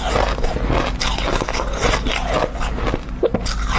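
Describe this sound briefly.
Close-miked crunching and chewing of mouthfuls of crushed freezer ice, mixed with a metal spoon scraping and scooping through the ice in a metal bowl: a dense, continuous run of crisp crackles.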